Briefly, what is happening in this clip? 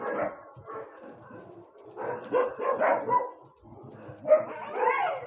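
A dog barking repeatedly, in runs of quick barks broken by short pauses.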